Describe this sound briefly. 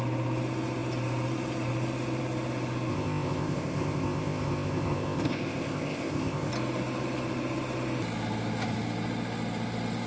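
JCB 3DX backhoe loader's diesel engine running steadily while the machine digs.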